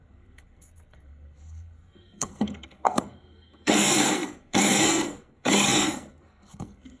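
Electric mixer grinder with a steel jar pulsed in three short runs of under a second each, grinding dry coconut, chilli powder and garlic cloves into a coarse powder. A few light knocks come first.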